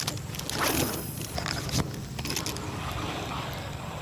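Handling noises from a spinning rod and reel being cast again: a few sharp clicks and knocks, the loudest about a second in, then a faint steady rustle.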